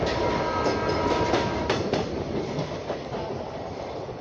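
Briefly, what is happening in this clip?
Passenger train running: steady rumble with wheels clicking over rail joints, heard from the coach doorway.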